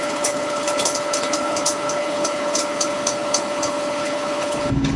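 Steady hum with two thin high whines, with scattered light metallic clicks and ticks, a few a second, from tools being handled at the ATV's jack. The ATV's engine is not running.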